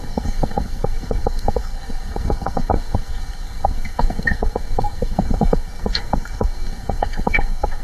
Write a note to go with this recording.
Though it sounds like two distinct mono recordings - which in one sense it is - both channels were recorded at the same time on the same device (Zoom H4n). Sounds were picked up using piezo-element contact microphones on the tops of beverage cans placed into the water. The left channel has a continuous sound from what seems to be a pebble on the creek-bed being rolled about by the current, whereas the right has only occasional sounds of water movement caused by the can. Both channels also pick up ambient sounds from the air such as red-winged blackbirds, dogs, and people.